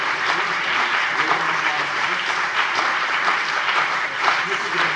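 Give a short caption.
Long, steady applause from the members of a parliament, many hands clapping without a break, following the close of a speech.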